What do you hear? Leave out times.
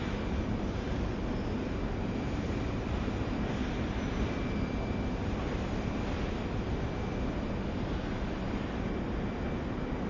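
Veneer roller dryer line with automatic feeder running: a steady industrial machinery noise with a faint high tone in it.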